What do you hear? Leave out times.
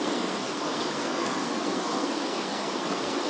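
Steady outdoor background ambience: an even hiss.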